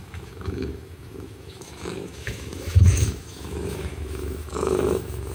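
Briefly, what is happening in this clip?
Ginger tabby cat purring as it is stroked, the purr building after the midpoint.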